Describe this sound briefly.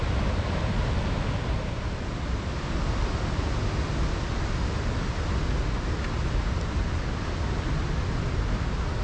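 Steady rush of a large waterfall, heaviest in the low end.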